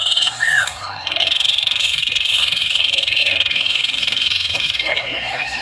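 Common iora (cipow) singing: a brief rising-and-falling whistle, then a long rapid rattling trill of about four seconds that stops abruptly.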